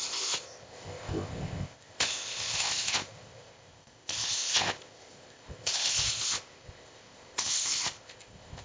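Stick (arc) welder striking short tack welds on a square steel tube frame: five separate bursts of crackling hiss, each lasting about half a second to a second, with short pauses between.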